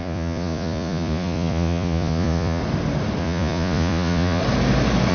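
Road traffic at a busy city junction: a steady mix of engine and tyre noise that grows gradually louder.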